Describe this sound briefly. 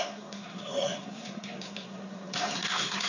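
A pet's few short, high calls and scattered clicks over a steady low hum.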